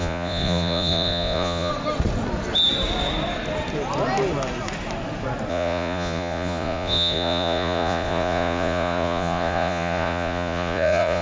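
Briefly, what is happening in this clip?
Wrestling shoes squeaking and scuffing on the mat in a large gym hall, with short high squeaks several times.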